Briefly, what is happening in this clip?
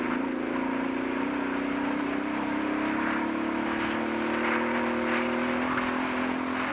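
Suzuki DR650's single-cylinder four-stroke engine running under way on a gravel road, its note shifting with the throttle over steady wind and tyre noise.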